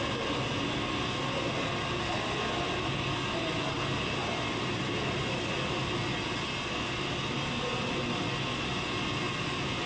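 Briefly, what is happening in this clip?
Old dairy machinery running steadily, a constant mechanical whir and hum with steady high-pitched tones, with voices in the background.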